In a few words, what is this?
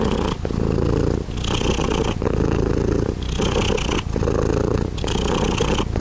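cat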